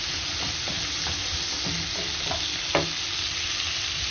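Sliced onion, celery and red bell pepper sizzling as they sauté in a frying pan, stirred with a wooden spatula that knocks and scrapes against the pan now and then, most sharply about three seconds in.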